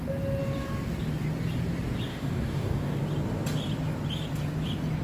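Steady low rumble of road traffic engines at a railway level crossing, with a short steady tone near the start and small birds chirping repeatedly from about a second in.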